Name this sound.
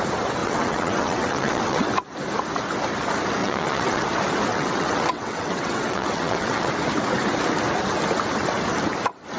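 stream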